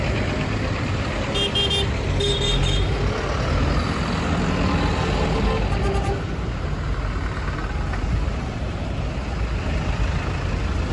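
Tractors driving past close by with their engines running, a small vintage tractor and then a large modern one. A horn gives two short toots about one and two seconds in.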